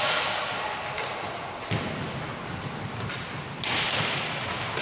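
Roller hockey play on a wooden hall floor: inline skate wheels rolling under a steady echoing hall noise, with sharp clacks of stick and puck, one about two seconds in and two in quick succession near the four-second mark.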